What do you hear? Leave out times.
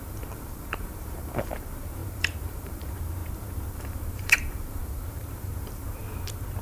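Close-miked eating by hand: chewing, with a handful of scattered sharp, wet clicks and smacks as fingers work eba through slimy okro soup, over a steady low hum.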